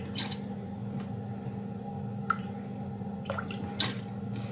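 Isopropyl alcohol dripping from a nearly empty plastic bottle into a glass measuring jug of liquid: a few separate, irregularly spaced drips and small splashes, with a cluster of them near the end.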